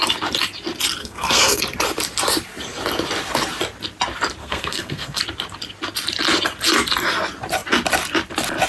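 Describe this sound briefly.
Close-miked eating: a person biting and chewing mouthfuls of beef tendon curry and greens, with many short sharp mouth clicks and crackles.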